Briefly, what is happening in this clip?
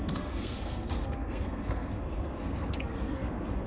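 Someone quietly chewing french fries, with a few faint small clicks, over a steady low rumble inside a car cabin.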